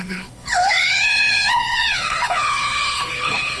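A high-pitched, drawn-out wailing voice of an anime character, faint, held for about three seconds and dropping to a lower pitch partway through.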